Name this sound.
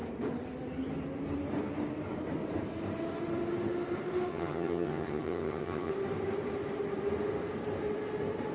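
metro train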